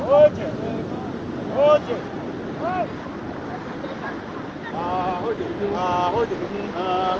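Surf washing on a beach under the voices of fishermen calling as they haul in a large net. Short shouts that rise and fall in pitch come in the first half, then three longer held, chant-like notes near the end.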